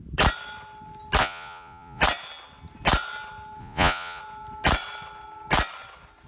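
Smith & Wesson SW22 Victory .22 LR pistol firing Aguila rounds in steady rapid fire: nine shots, a little under one a second. Each shot is followed by a brief metallic ring, typical of rounds striking a steel target.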